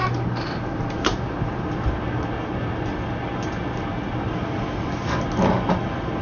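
Gloved hands handling a trading-card box and its packs: scattered rustles and light knocks, loudest in a short cluster about five seconds in, over a steady low hum.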